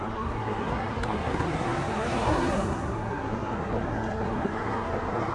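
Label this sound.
siren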